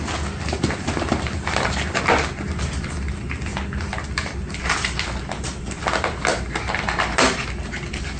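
Scottish Terrier puppies scuffling over puppy pads and a fleece mat: scattered light paw taps, scratches and pad rustles, with a sharper sound near the end the loudest.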